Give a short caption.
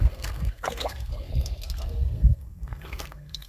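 Hooked mrigal carp splashing and thrashing at the water's surface in irregular bursts as it is drawn in on a hand line to the rocky edge.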